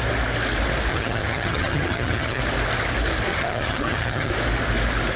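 Shallow stream running steadily over stones.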